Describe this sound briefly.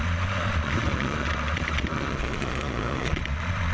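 Motorcycle engine running steadily at cruising speed under a constant rush of wind and road noise.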